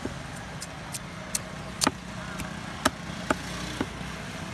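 Four sharp knocks of a knife on a wooden chopping block as a fish is handled for cleaning, about two, three, three and a half and four seconds in, over a steady low hum like distant traffic.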